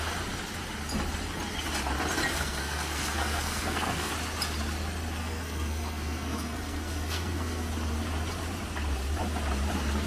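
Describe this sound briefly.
Hyundai tracked excavator's diesel engine running steadily under load as it tears at a concrete building.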